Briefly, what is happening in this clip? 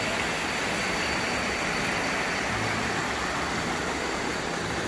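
Waterfall.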